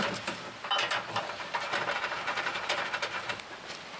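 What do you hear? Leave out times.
Flat steel camp stove with folding wire legs being handled and set up on a perforated metal fold-down table.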